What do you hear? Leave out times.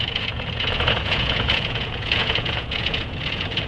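Truck engine running, heard from inside the cab while it drives over a rough gravel road, with the cab rattling and knocking over the bumps.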